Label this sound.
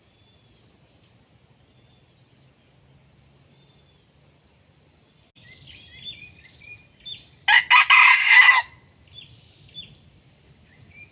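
junglefowl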